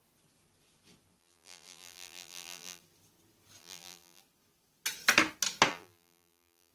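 Kitchen utensils scraping and rubbing in two short stretches, then a quick cluster of sharp knocks and clatter past the middle, the loudest sounds here.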